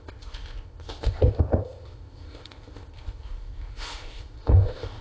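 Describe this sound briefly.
Hand mixing and crumbling coarse ground nut, date and jaggery powder in a bowl, breaking up its lumps. It is mostly faint.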